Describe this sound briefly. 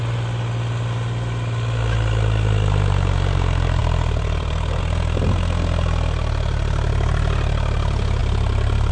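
Sonalika tractor's diesel engine working hard under load as it hauls a laden trolley up a sandy slope, heavy enough to lift the front wheel.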